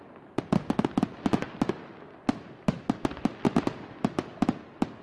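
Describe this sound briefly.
Fireworks display.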